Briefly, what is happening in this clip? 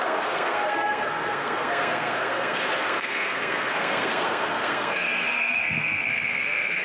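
Ice hockey rink sound during play: spectators' voices echoing in the arena, with scattered knocks of sticks, puck and boards.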